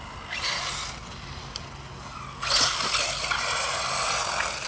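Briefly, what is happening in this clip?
Kyosho Inferno MP9e electric 1/8-scale RC buggy running on a dirt track. Its motor whine rises and falls with the throttle.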